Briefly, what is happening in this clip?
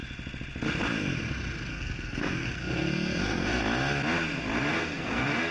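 KTM 450 SX-F dirt bike's single-cylinder four-stroke engine ridden through a concrete underpass.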